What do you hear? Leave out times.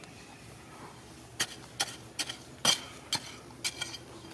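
Steel digging bar striking stony, rocky soil.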